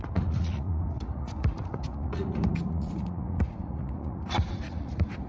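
Basketball bouncing and striking hard on an outdoor concrete court: a handful of separate, sharp smacks a second or so apart.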